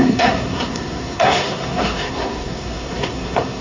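A few faint clicks and taps as small magnets are set onto the door of a black metal decorative truck, the sharpest click about one and a half seconds in.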